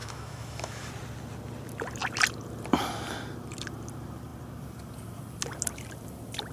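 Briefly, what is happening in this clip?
A hand dipping into shallow lake water: small splashes and drips.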